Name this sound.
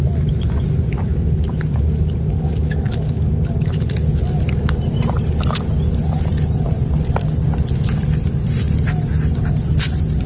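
monkey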